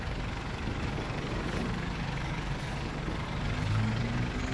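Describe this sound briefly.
Street traffic: a steady din of vehicle engines running.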